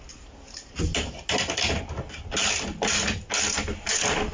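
Ratchet wrench driving a bolt: its pawl clicks in short runs about twice a second, starting about a second in.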